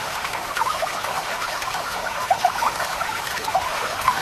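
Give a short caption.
A small stream babbling and trickling steadily over stones, with many small splashes on a continuous rush of water.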